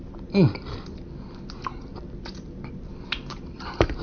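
Close-up chewing of chicken wing meat and gristle: scattered wet mouth clicks and small crunches. A brief low vocal sound comes about half a second in, and a sharper click just before the end.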